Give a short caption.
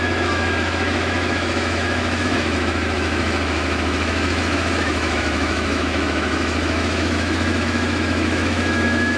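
Caterpillar D6D bulldozer's diesel engine running steadily while working, with a thin high whine over the engine note.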